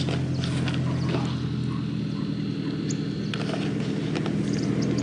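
A steady low hum, with a single sharp click about three seconds in and a few faint high ticks over it.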